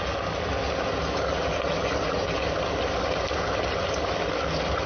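Mutton pieces frying in masala in an open aluminium pressure cooker on an induction hob: a steady sizzle with scattered small crackles, the meat well browned and starting to smoke.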